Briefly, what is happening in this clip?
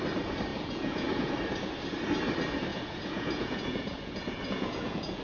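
Heritage diesel-electric locomotives hauling a passenger train.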